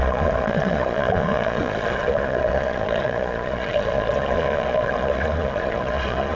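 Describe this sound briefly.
Muffled underwater pool noise picked up by a camera in its waterproof housing: a steady churning of water and bubbles from swimmers' strokes, with occasional dull knocks.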